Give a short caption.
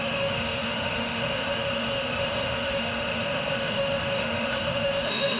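Homemade tool-and-cutter grinder with a diamond cup wheel running with a steady hum.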